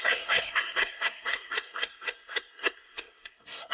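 Children laughing and giggling in quick repeated bursts.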